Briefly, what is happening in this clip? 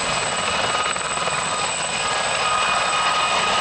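Westland Gazelle HT3 helicopters' turbine engines and rotors running as the pair lift off and hover low.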